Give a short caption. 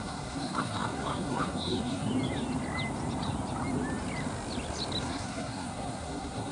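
Wild birds calling over a steady low background: many short, high songbird chirps and whistled glides.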